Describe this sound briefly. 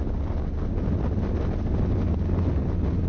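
Motorcycle engine running at road speed under heavy wind noise on the microphone.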